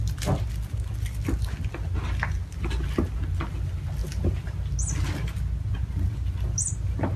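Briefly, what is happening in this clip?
Kittens' paws and claws on a cardboard incline cat scratcher: soft taps and patter, with several clusters of short scratching strokes in quick succession. A low steady hum runs underneath.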